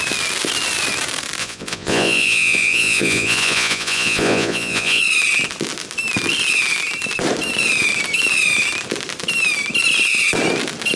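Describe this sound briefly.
Firework batteries going off.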